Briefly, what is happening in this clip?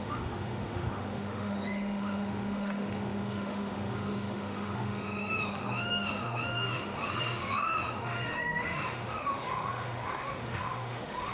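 Bald eagle calling.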